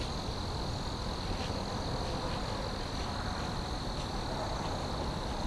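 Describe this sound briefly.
Evening insect chorus of crickets trilling in a steady, high, unbroken band, over a low steady rumble, with a few faint clicks scattered through.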